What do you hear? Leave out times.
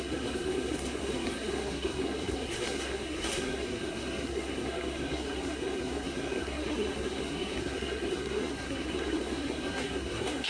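Steady low machine drone with an underlying hum, holding an even level.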